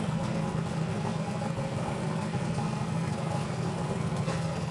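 Pickup truck engines idling steadily at the drag-strip start line, a constant loud low drone with no revving.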